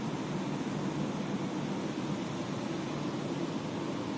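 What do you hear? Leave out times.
Industrial machinery running steadily: a continuous hum with hiss, unchanging throughout.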